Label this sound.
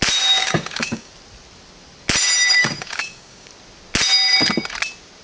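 rifle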